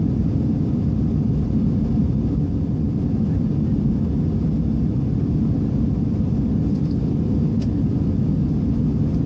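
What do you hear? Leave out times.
Steady rumble of a jet airliner's engines and airflow, heard from inside the passenger cabin as the plane climbs after takeoff.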